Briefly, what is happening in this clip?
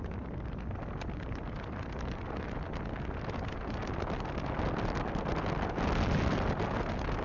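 Wind buffeting the microphone of a motorboat running at speed, over the steady rush of the boat's engine and hull across the water.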